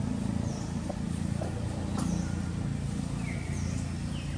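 Outdoor ambience: birds calling with short falling whistles every second or so, over a steady low rumble.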